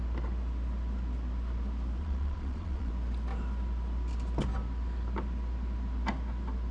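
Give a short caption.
A few light clicks and taps of a plastic camera bracket and license plate being handled and fitted, over a steady low hum.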